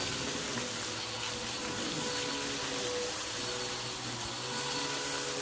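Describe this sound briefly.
Upright vacuum cleaner running steadily over a shaggy rug, picking up confetti and glitter debris with scattered crunches and clicks. Under its steady motor note, a lower hum wavers up and down as the head is pushed back and forth.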